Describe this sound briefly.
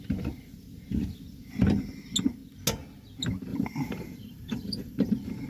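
Irregular metallic clicks and knocks of a hand wrench tightening the rear shock absorber's mounting nut, over a low rumble.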